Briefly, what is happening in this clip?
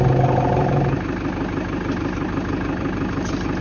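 Safari jeep's engine running.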